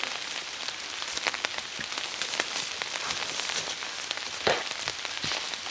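Steady rain falling, with scattered louder drop hits.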